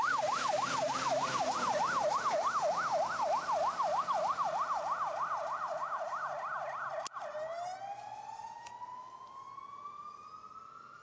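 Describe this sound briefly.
A MAN fire engine's diesel engine rumbles, growing louder as the truck pulls out.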